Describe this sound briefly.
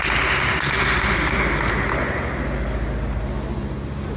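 Table tennis between points.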